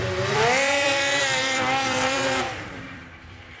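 Polaris XC SP 500 two-stroke snowmobile, fitted with a Sno Stuff Rumble Pack exhaust can, revving up hard: the pitch climbs about half a second in, holds at high revs for about two seconds, then the sound fades out.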